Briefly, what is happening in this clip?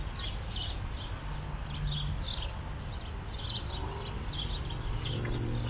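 Outdoor ambience: repeated short high chirps from small birds over a low rumble.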